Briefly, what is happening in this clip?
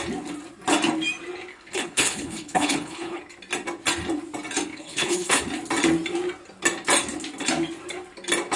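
Birds calling.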